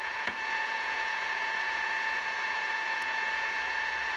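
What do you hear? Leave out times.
Grundig Ocean Boy 210 radio hissing with static while being tuned between stations, with no station coming through.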